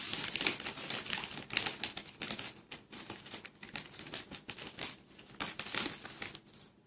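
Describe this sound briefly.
Crinkly chip bag rustling and crackling in three long stretches, with quiet gaps between them, as a hand rummages in it.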